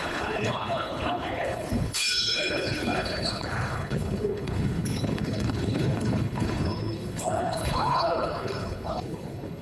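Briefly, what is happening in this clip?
Basketball being dribbled and bounced on a gym floor amid players' shouts and chatter, echoing in a large indoor hall.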